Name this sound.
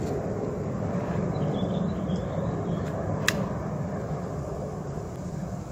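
air rifle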